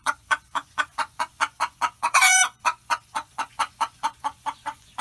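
Hen clucking in a fast, even run of about five clucks a second, with one louder, drawn-out squawk about two and a half seconds in.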